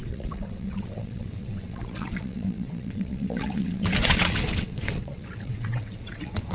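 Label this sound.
boat motor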